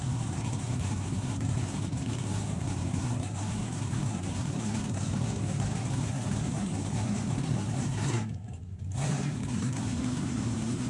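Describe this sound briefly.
A 1500 hp monster truck engine heard from inside the cab.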